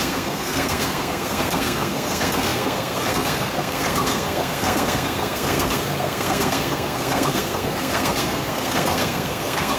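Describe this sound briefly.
Paper cup forming machine with a hot-air sealing unit running at production speed.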